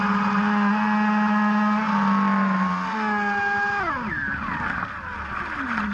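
Brushless TP electric motor of an Ariane2 mono-hull RC racing boat running flat out with a steady high whine, then its pitch falls away about four seconds in as the throttle comes off, sinking lower near the end. A single sharp click comes just before the end.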